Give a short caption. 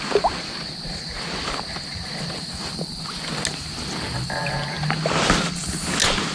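Spinning reel cranked during a retrieve, a faint steady low whir, broken by several sharp clicks and knocks from handling the rod and reel. Faint creek water runs underneath.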